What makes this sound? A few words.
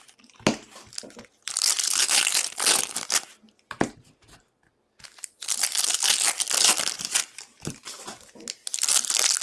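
card pack wrapper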